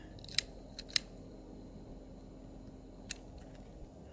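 A few sharp clicks as a lighter is struck to light a kerosene-soaked cloth torch: two about half a second apart near the start, and one more about three seconds in.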